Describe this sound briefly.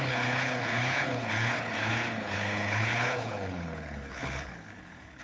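Fiat 1.9 TD four-cylinder turbodiesel of a homemade 4x4 tractor, worked hard through deep mud. It idles briefly.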